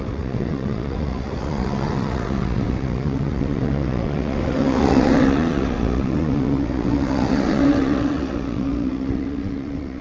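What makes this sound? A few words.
diesel train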